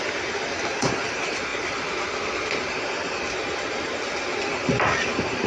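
A metal ladle stirring a simmering pot of coconut-milk tofu and tempeh stew (lodeh), clicking against the pan about a second in and again a couple of seconds later, with a louder knock near the end, over a steady hiss.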